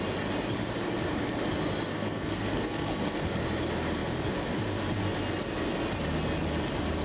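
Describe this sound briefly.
Steady noise inside a stopped car's cabin: a low engine hum under an even rushing hiss, with no breaks or single events.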